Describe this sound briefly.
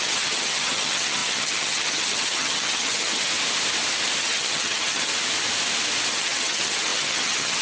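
Water of a shallow forest stream rushing and cascading over rocks.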